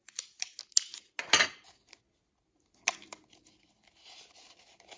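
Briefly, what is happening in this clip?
Hands taping construction paper around a cardboard toilet paper tube: scattered crinkles, clicks and the rip of sticky tape.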